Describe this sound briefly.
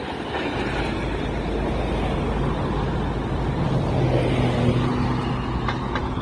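Diesel semi-truck hauling a tank trailer passes close by.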